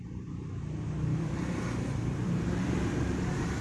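A motor vehicle's engine running, with road-like noise, swelling over the first second and then holding steady.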